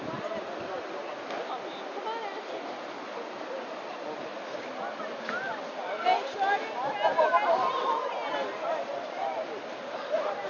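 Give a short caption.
A shallow river rushing over rocks in a steady wash of running water.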